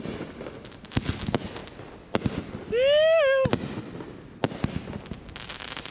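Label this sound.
firework mortar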